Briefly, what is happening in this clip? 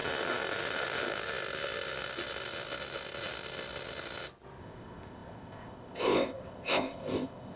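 MIG welding arc on hard wire laying a short tack weld on a steel pipe joint.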